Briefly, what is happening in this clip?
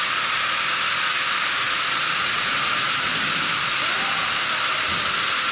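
Steady, loud hiss of industrial heat-treatment furnace equipment running.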